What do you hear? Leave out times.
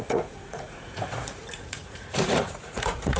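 Urban Decay De-Slick setting spray being pump-misted, about ten quick spritzes at a steady pace. A few handling knocks follow.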